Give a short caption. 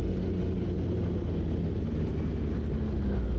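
Kawasaki ZX-10R superbike's inline-four engine running at low revs while riding, easing off as the bike slows from about 50 to under 40 km/h.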